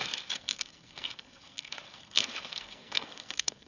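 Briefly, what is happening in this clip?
Dry sticks and twigs snapping by hand, a run of sharp, irregular cracks.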